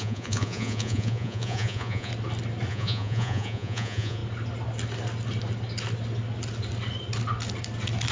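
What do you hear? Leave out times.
A pointed wooden stick scratching and picking at a sand-art picture board, with light scraping and grains of coloured sand pattering.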